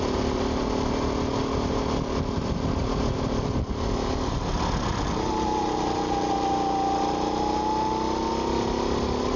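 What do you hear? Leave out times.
Go-kart engine heard onboard at racing speed, its pitch climbing slowly as the kart accelerates.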